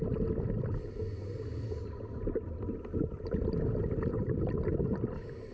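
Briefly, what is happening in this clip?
Underwater sound of a scuba diver breathing through a regulator.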